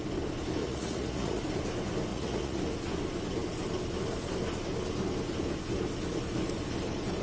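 A steady low hum with an even hiss over it, with no change in level, and a few faint light ticks about half a second in and near the end.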